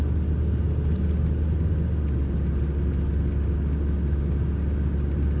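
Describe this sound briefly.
Car interior road noise while driving: a steady low rumble of engine and tyres heard from inside the cabin.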